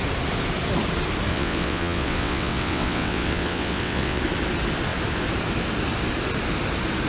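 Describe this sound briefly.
Water pouring over a low dam spillway into the pool below: a steady, unbroken rush.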